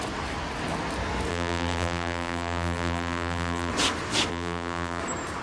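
Steady outdoor noise like road traffic, with two sharp clicks about four seconds in.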